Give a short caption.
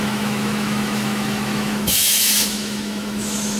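A vertical machining centre's automatic tool changer at work: repeated short bursts of compressed-air hiss, about a dozen of them, from the pneumatic tool release and air blast at the spindle. Under them runs a steady machine hum.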